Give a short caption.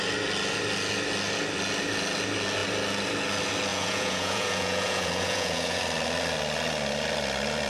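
Valmet 705 tractor's Sisu diesel engine running hard at full throttle under heavy load while pulling a weight-transfer sled.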